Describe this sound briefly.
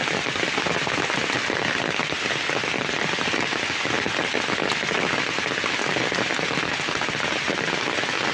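Heavy rain falling steadily on flooded ground and puddles, a dense, even patter of countless drops.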